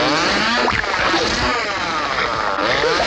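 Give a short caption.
A chainsaw engine revving up and down over and over, its pitch rising and falling, with voice-like shrieks mixed in.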